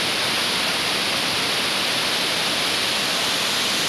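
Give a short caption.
Waterfall pouring over basalt rock ledges: a loud, steady rush of falling water.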